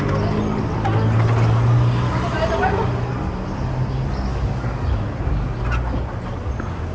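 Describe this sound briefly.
Street traffic: motor vehicle engines running close by, a steady low hum, with voices in the background.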